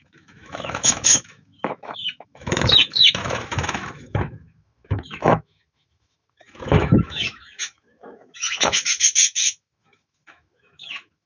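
Rustling and knocking from a budgie breeding cage and its clay nest pots being handled, with short budgie chirps. A quick burst of fluttering comes about eight and a half seconds in.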